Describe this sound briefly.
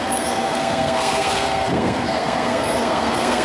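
Electric trains passing through a station: a local electric train's motor whine rises and holds, with high-pitched wheel squeal.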